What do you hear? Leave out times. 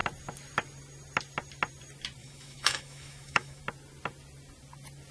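About a dozen light, irregular clicks and taps of metal and plastic parts as a motor operator is fitted onto an Eaton Series NRX circuit breaker, its hub key pushed onto the breaker's camshaft key.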